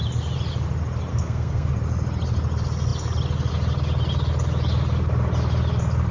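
Outdoor yard ambience: a steady low hum with faint, scattered bird chirps and a faint high insect trill.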